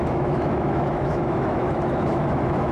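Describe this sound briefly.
Cabin noise of a Boeing 737-800 at cruise: a steady drone of its CFM56-7B turbofans and rushing airflow, with a constant low hum.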